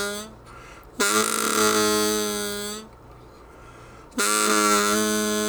Sound effects > Objects / House appliances
A fart whistle or a low pitched party horn.